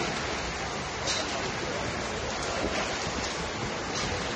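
Heavy rain falling in a steady downpour, an even rushing noise with no let-up.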